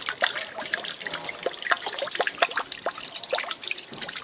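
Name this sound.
running water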